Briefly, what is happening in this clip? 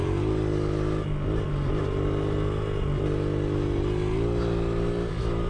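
70cc pit bike engine running under way, heard up close from the rider's seat, its pitch climbing and dropping several times as the throttle is worked.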